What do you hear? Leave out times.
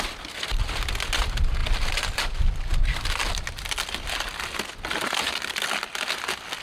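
Dry, dead banana leaves crackling and tearing as they are pulled off the plant and crushed together into a bundle in the hand, a dense run of crisp snaps and rustles.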